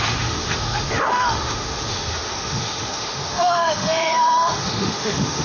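A sharp, loud whip crack right at the start, typical of a helper agitating a dog in protection training. A second sharp sound follows about a second and a half later, and there are brief high-pitched calls near the middle.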